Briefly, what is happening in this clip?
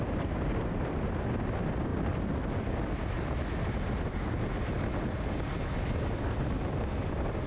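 Steady wind rush on the microphone over the 2023 Suzuki Access 125 scooter's single-cylinder engine running flat out at about 100 km/h, its top speed.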